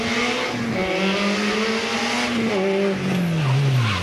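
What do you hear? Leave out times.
Peugeot 106 N1600 race car's four-cylinder engine driven hard through a slalom. It revs up, drops back and revs up again over and over as the driver accelerates, shifts and brakes through the turns.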